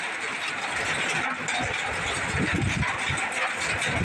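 Hail and heavy rain pelting down, a dense steady hiss and patter of countless small impacts on the ground and nearby surfaces. Low gusts of storm wind rumble against the microphone from about two seconds in until near the end.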